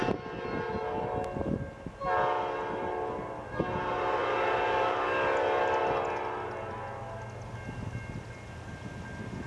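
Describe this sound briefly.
Air horn of a Canadian National ES44DC diesel-electric locomotive sounding a chord in three blasts, long, short and long.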